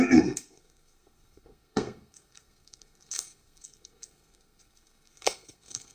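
Game cards being handled and set down on a table: a few separate sharp taps and card slides, with soft rustling near the end. A short vocal sound comes right at the start.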